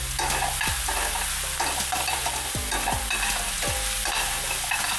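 Diced red onion and minced garlic sizzling in bacon fat in a stainless steel skillet as they are stirred and tossed. A steady frying hiss runs under frequent sharp clicks and scrapes of the utensil against the pan.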